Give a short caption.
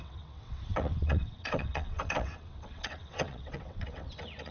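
Irregular metallic clicks, knocks and rattles from the hinged rear arm and support leg of a Track Tvan camper trailer, as their pins and fittings are released by hand for stowing; a few clicks ring briefly.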